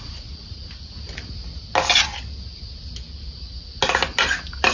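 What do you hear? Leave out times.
Metal cookware clinking and clattering: a steel pot lid and a metal spoon knocking and scraping against a steel bowl and pot.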